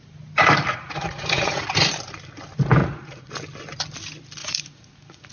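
Costume jewelry being handled and sorted on a tabletop: metal chains, a link watch band and beads clinking and rattling, with two sharper knocks, about half a second in and near three seconds.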